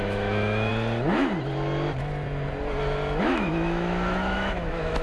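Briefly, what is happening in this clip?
Yamaha Niken GT's 847 cc liquid-cooled three-cylinder engine pulling hard through the gears.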